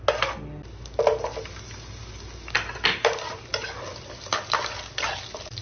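Garlic and ginger sizzling in cooking oil in a nonstick pan, with a metal spoon stirring and scraping against the pan in a string of short, uneven scrapes and knocks.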